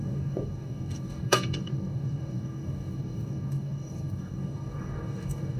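A metal utensil clinks against an enamel platter: a soft knock, then one sharp, loud clink about a second in, with a few faint taps afterwards, over a steady low hum.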